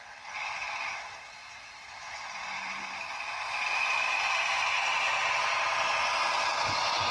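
H0 model locomotives running on the layout: a steady mechanical noise of small motors and wheels on the track that grows louder about three and a half seconds in.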